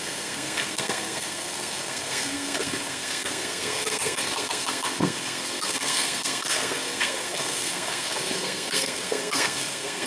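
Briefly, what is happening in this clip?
Stir-fry in a wok: bitter gourd and its leaves sizzling faintly and steadily.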